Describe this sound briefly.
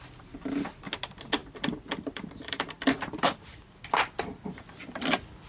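Handling noise from a Vox AC30 guitar combo amp being touched and shifted: irregular clicks and knocks.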